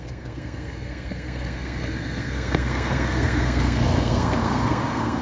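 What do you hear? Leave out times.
A car driving past on a wet road.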